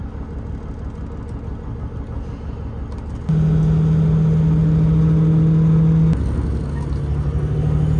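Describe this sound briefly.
A diesel railcar's engine is heard from inside the passenger cabin as a steady low hum with a drone-like note. The sound changes abruptly in level and pitch several times, cutting from one stretch of running to the next.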